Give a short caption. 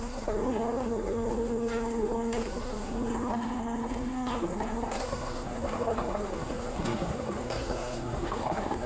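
Redington Model 9V vertical cartoner running, loading cartons on its chain conveyor. A steady machine hum carries several pitched tones that drop in and out, over repeated mechanical clicks and knocks.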